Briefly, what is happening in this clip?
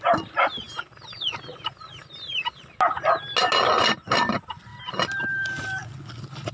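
Free-range chickens.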